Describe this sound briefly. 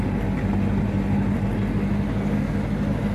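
Rebuilt gasoline inboard engine of an old sailboat running steadily just after being started, at a slightly raised throttle.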